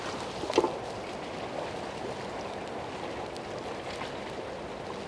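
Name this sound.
weigh sling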